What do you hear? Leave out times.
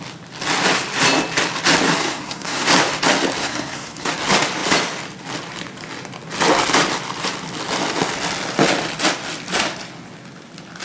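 Bubble wrap crinkling in irregular bursts as a baby grabs and shakes it.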